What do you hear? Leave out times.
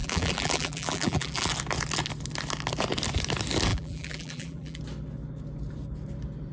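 Trading-card pack wrapper being torn open and crinkled by hand.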